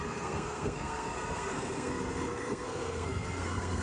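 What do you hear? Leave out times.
Caterpillar 990 wheel loader's V12 diesel engine running hard while it dumps, digs and lifts coal, its pitch rising and falling as the operator works the throttle.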